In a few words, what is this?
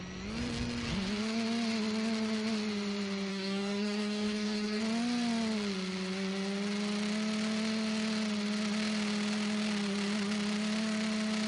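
multicopter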